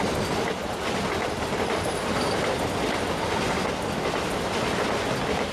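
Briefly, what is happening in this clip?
A freight train of enclosed car-carrier wagons running past close by. Its wheels clatter over the rail joints in a dense, steady run of clicks.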